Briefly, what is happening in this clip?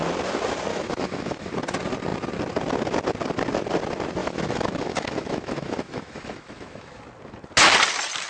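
A vehicle driving on a snowy road.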